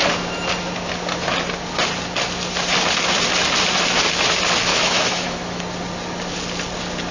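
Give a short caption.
A multi-ply paper sack crackling and ripping as it is cut open and upended over a metal hopper.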